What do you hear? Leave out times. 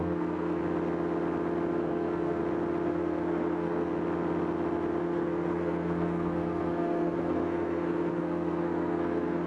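Engine and propeller of a small powered aircraft in flight, running at a steady cruise setting: an even, unbroken drone with a strong low hum that holds its pitch throughout.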